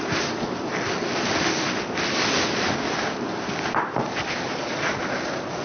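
Hands rubbing and brushing over a floured sheet of rolled pasta dough on a counter, a soft rubbing noise, then two sharp knocks about four seconds in as a ceramic bowl is lifted off the counter.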